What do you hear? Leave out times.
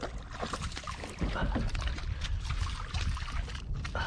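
Water lapping and slapping against a fishing kayak's hull, over a steady low wind rumble on the microphone, with scattered small knocks and splashes.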